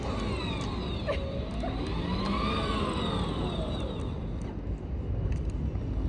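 Child's battery-powered ride-on toy truck driving, its motor whine rising in pitch and then falling again about three seconds in, over steady outdoor background noise.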